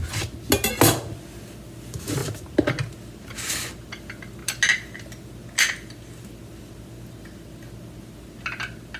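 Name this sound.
knife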